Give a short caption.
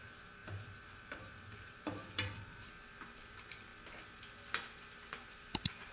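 Onions, green chili and fried tofu stir-frying in oil in a nonstick wok: a steady sizzle with scattered knocks and scrapes of a spatula against the pan.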